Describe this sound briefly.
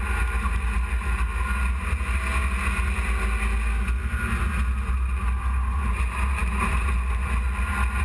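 Hobby stock race truck's engine running hard around a dirt track, heard from inside the cab. It makes a loud, steady drone with a heavy low rumble and a constant rushing noise.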